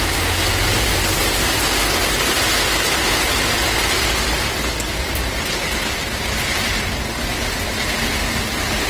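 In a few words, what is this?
rain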